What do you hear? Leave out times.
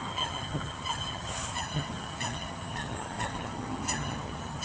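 Geese honking.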